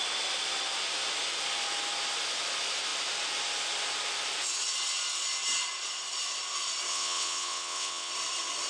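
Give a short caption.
Handheld circular saw running steadily as its blade cuts through steel plate, a continuous high grinding hiss with a steady whine.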